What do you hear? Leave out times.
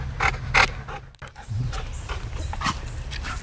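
A dog panting as it walks, with footsteps crunching through dry leaf litter.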